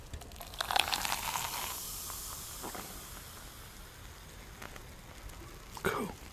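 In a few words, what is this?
soda fizz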